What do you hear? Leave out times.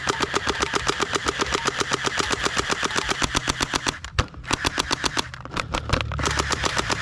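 Electric gel ball blaster firing on full auto: long runs of rapid, evenly spaced shots over a low hum, stopping briefly several times between bursts.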